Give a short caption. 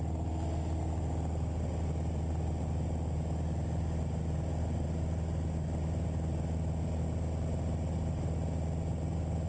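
Piper Archer's four-cylinder Lycoming engine and propeller droning steadily in cruise flight, heard from inside the cabin.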